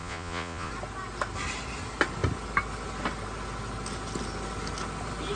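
Scattered light metal clicks and knocks as a steel axle rod is worked through a steel tricycle frame by hand, over a steady low hum.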